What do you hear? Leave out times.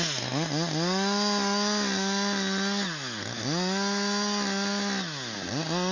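Husqvarna 562 XP two-stroke chainsaw cutting through pond ice. It runs mostly at full throttle, and the revs drop and climb back again and again as the throttle is eased off and reopened during the cut.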